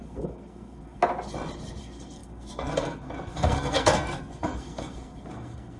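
A spatula scraping and rubbing around the inside of a nonstick wok, spreading a little oil as the wok heats. A sharp knock comes about a second in, and the loudest spell of scraping falls between about two and a half and four and a half seconds in.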